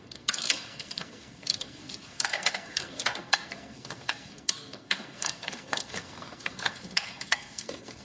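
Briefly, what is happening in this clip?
Socket ratchet clicking in short runs of quick clicks as it works a 12 mm socket on an extension, loosening a distributor mounting bolt.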